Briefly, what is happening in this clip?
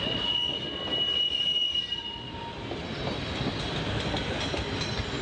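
Passenger cars of a steam train rolling past close by: a steady rumble of wheels on rail with brief high wheel squeals.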